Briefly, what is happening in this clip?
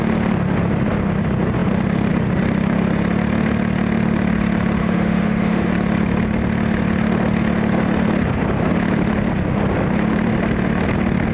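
Go-kart engine running hard at a near-constant high speed, loud and close on the kart's own onboard camera, its pitch holding steady with only slight dips.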